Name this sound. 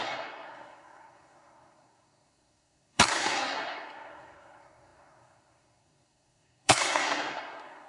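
pistol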